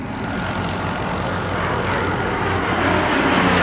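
Aircraft in flight: a steady rushing engine noise that grows gradually louder.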